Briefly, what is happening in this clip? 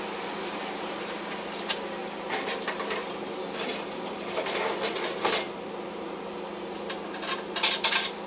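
Short bursts of metal clinking and clattering, in three clusters, as a copper gas lantern is lifted and slid onto its metal wall-mounting bracket, over a steady low hum.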